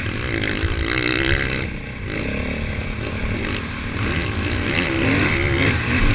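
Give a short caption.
KTM 450 EXC's single-cylinder four-stroke engine, heard from a camera on the bike as it is ridden, its revs rising and falling with the throttle, with wind noise on the microphone.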